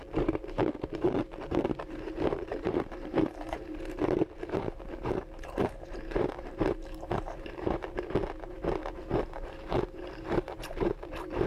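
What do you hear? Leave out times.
Frozen ice rings being bitten and chewed close to the microphone.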